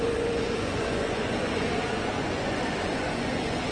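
Jet airliner engines running on the airport apron: a loud, steady rushing noise, with a humming tone that fades out about a second in.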